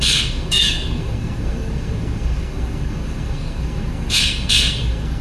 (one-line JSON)
{"title": "No., Fuqun Street, Xiangshan District, Hsinchu City, Taiwan - Summer Sunrise", "date": "2019-07-21 05:18:00", "description": "At daybreak, birds call from various distances away, within the Fuqun Gardens community. Recorded from the front porch. Stereo mics (Audiotalaia-Primo ECM 172), recorded via Olympus LS-10.", "latitude": "24.77", "longitude": "120.96", "altitude": "72", "timezone": "Asia/Taipei"}